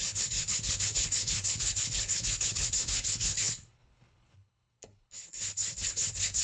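220-grit sandpaper on a hand sanding block rubbed back and forth across the top of a snowmobile cylinder head, in quick rhythmic scraping strokes, to bring back the finish on the head's top surface. The strokes stop about three and a half seconds in; there is one light knock, and they start again about two seconds later.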